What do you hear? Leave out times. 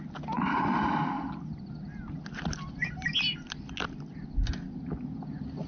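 Scattered knocks, clicks and rustles of fishing gear being handled in a kayak.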